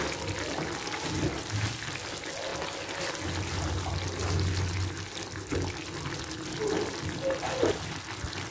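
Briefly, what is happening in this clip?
Food sizzling in a frying pan, a faint steady crackle.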